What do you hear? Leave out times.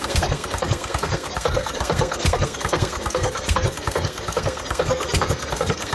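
International Harvester Type M 3 HP single-cylinder hit-and-miss engine running with a stuck crankcase breather.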